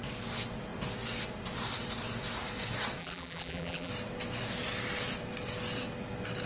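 Bristle paintbrush spreading varnish over bare wood: a soft brushing rub that comes in repeated back-and-forth strokes.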